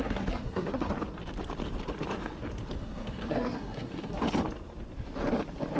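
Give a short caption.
Mountain bike descending a dirt trail at speed: wind buffeting the camera microphone over a steady rumble of tyres on the ground, with frequent irregular rattles and knocks from the bike over bumps.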